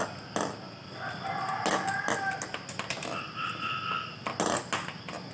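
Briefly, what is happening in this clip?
A rooster crowing several times.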